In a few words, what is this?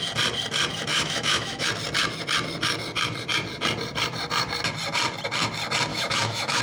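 jeweler's saw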